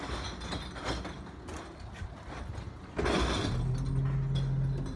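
Glass bottles and cans clinking and rattling, then a loud crash of glass a little past halfway as a load of returned containers drops into a recycling collection truck's body, followed by a steady hum from the truck.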